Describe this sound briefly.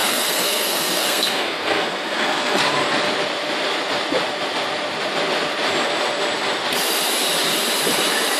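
Steady mechanical running noise of an automatic carton palletizing line: a robot palletizer and roller conveyors.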